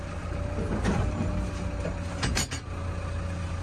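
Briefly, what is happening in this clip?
JCB 3DX backhoe loader's diesel engine running steadily, heard from inside the cab, with occasional sharp clicks and knocks.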